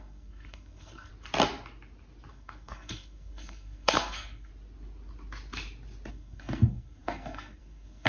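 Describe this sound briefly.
A tarot deck being shuffled by hand.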